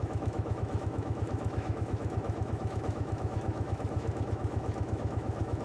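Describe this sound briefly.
Single-cylinder two-stroke hot-bulb engine of a 1954 Lanz Bulldog 3606 tractor running with its steady, evenly spaced beat while it drives a cable winch.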